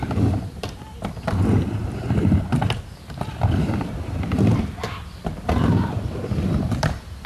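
Skateboard wheels rumbling across a halfpipe ramp, swelling and fading about once a second as the skater rides back and forth, with scattered sharp knocks.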